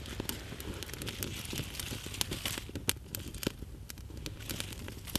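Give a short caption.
Small twig campfire crackling and popping, with dry twigs and leaves rustling as it is fed.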